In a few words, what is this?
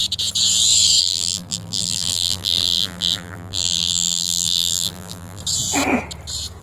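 cicada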